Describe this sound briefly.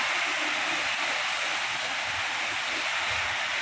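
Steady rain falling: an even, unbroken hiss of rainfall with a faint low rumble underneath.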